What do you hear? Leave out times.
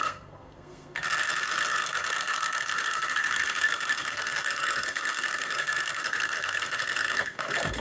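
Battery-powered drumming toy figures beating their small plastic drums in a fast, steady mechanical clatter.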